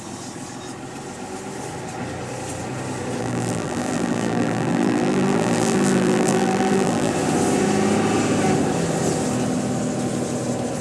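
City bus engine and drivetrain heard from inside the passenger saloon as the bus drives on. It grows louder about three and a half seconds in, its pitch rising and falling for a few seconds before it settles.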